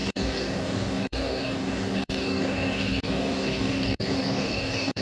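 A steady droning hum with several held tones, broken by short gaps about once a second.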